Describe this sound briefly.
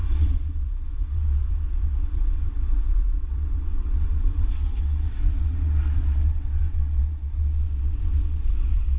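Car's engine and road noise heard from inside the cabin while it is driven round a race track: a loud, steady low rumble.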